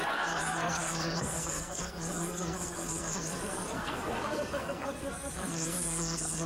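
An insect buzzing close by, a steady drone that wavers up and down in pitch, with a burst of audience laughter over the first second or so.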